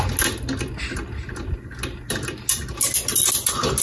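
Ceiling fan running with a steady low hum, under irregular sharp clicks and ticks that come more often in the second half.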